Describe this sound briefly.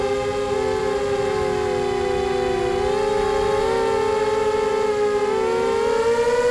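Brushless motors and 5x3 propellers of a QAV250 racing quadcopter (2204-size 2300Kv motors), heard from its onboard camera.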